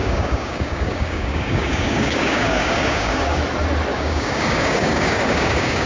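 Sea waves washing onto the beach, one surging louder about four seconds in, with wind rumbling on the microphone.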